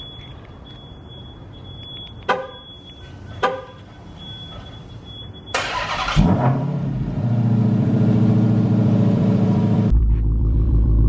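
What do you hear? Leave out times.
Two short car-horn chirps.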